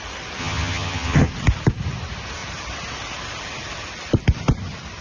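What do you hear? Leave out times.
Aerial fireworks shells bursting with sharp bangs.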